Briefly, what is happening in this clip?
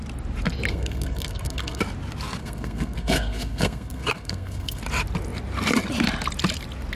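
Knife blade scraping and clicking against the shell of a large freshwater pearl mussel as it is pried open, a run of sharp irregular clicks and scrapes.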